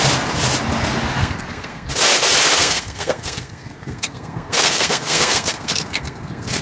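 Close handling noises: irregular rustling and scraping, with two louder scrapes about two and four and a half seconds in and a few light ticks.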